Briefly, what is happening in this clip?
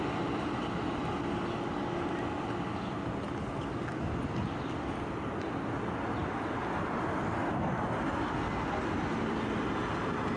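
Duewag-built city trams running on street tracks: one pulling away and another passing close by. A steady rumble of wheels on rails under general street noise.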